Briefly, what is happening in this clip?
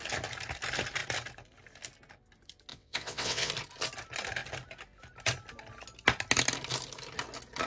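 Handfuls of plastic pens clicking and clattering against each other and the plastic pencil holder as they are pulled out and set down on a desk, in spells of rattling with brief pauses.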